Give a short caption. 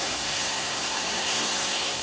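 Steam locomotive hissing off steam, a steady, even hiss.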